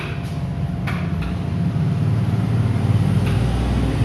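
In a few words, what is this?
whiteboard pen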